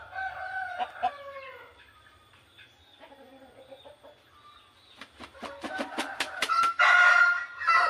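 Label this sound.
rooster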